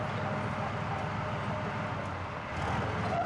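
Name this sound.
tank engine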